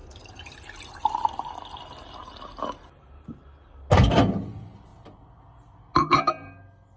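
Water poured from a plastic jug into a glass jar, a steady trickle that stops about two and a half seconds in. A loud knock follows about a second later, and near the end come two sharp clinks with a short ring as the glass jar is set down on the microwave's glass turntable.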